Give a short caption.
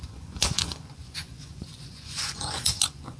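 Small steel scissors snipping through stitching thread on a bag's fabric lining.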